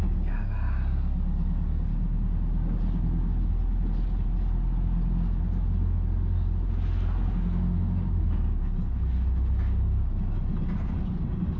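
Motor vehicle running steadily: a continuous low engine rumble with road noise.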